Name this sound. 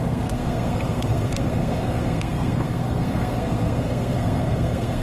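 blowtorch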